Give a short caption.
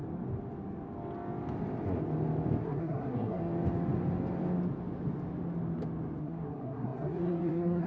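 Audi A4 B9 Allroad with a Revo Stage 2 tune, catless downpipe, Vibrant bottle-style resonator and Street Power muffler, heard from inside the cabin at highway speed.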